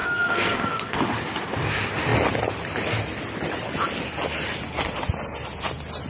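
Footsteps and rustling as someone walks through garden grass, under a steady high-pitched hiss. A thin whistle lasting about a second comes near the start, and a couple of soft clicks follow.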